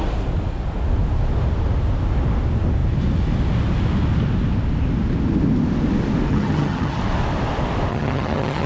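Surf breaking on the beach, with wind buffeting the microphone.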